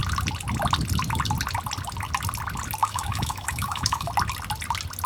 Sasino, near Chelst brook - water tank trickle
water running down from a steel barrel into a water tank.